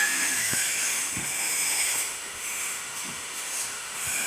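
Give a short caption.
Packing noises.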